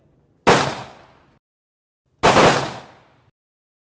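Two single rifle shots on a firing range, about two seconds apart, each ringing out for close to a second.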